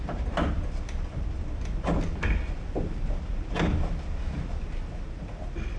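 Scattered metallic clicks and knocks, about five in all with the loudest about three and a half seconds in, as a hand tool works inside the steel door of a Toyota Corolla KE20, tightening the window regulator in place.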